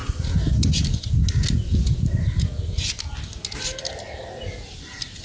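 Y-shaped vegetable peeler scraping the skin off a raw green mango: a run of short, light rasping strokes, about one or two a second.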